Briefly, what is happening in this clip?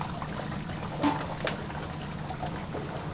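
A metal fry scoop scraping and clinking against a stainless steel fry holding tray as French fries are scooped into a cardboard box.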